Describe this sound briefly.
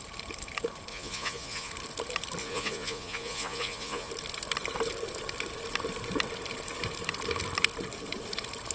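Underwater sound picked up by a submerged camera over a coral reef: a steady rushing water noise, sprinkled with many small clicks.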